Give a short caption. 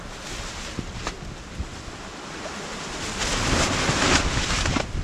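Wind buffeting the microphone and water rushing along a sailboat's hull as it runs under spinnaker.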